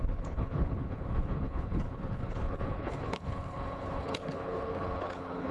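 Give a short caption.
John Deere 333G compact track loader's diesel engine running steadily.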